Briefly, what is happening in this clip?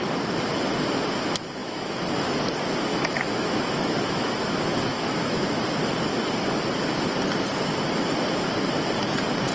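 Steady rushing of a mountain river flowing over rocks, with a few faint short clicks on top.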